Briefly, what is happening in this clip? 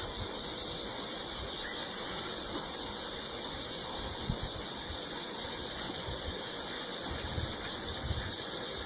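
Steady, high-pitched chorus of insects shrilling without a break across the bush.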